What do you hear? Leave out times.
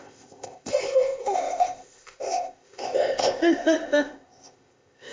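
A baby laughing.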